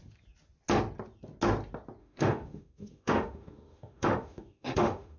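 Machete chopping fruit into pieces, the blade hitting the hard floor beneath with each stroke: seven sharp chops, a little under one a second.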